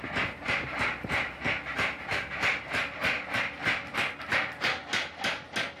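Forging power hammer striking hot steel in a steady, even rhythm of about three blows a second.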